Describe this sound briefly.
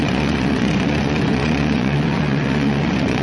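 Small air-cooled petrol engine running steadily, belt-driving a multi-crop legume thresher while crop stalks are fed into its hopper. The engine drones continuously, with no break.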